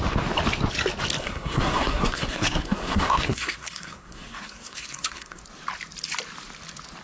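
Shallow river water sloshing and splashing, with sharp knocks and clicks from hands working in it, as a caught chub is released. About three and a half seconds in it cuts to a much quieter outdoor background with a few faint ticks.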